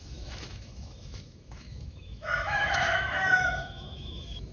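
A rooster crows once, a single call of about a second and a half starting about halfway through.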